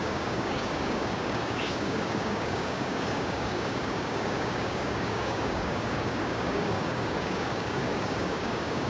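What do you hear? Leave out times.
Steady rushing of a mountain stream, an even wash of noise that does not change.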